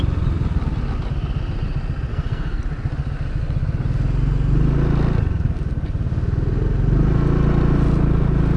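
Scooter engine running at low road speed on a rough path, heard from the rider's own bike, with a steady low pulse of firing and some road and wind noise; it picks up a little about four and a half seconds in. A short high-pitched squeal sounds right at the start.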